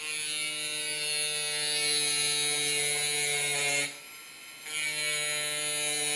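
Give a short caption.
Electric micro drill with a diamond tip grinding into glass.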